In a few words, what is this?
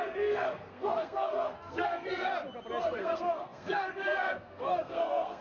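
crowd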